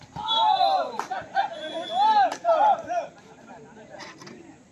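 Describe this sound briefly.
Volleyball being struck.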